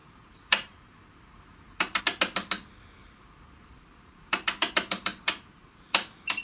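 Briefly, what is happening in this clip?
Relays inside a Schlumberger Stabilock SI 4031 communication test set clicking as its self-check steps through the unit's circuits.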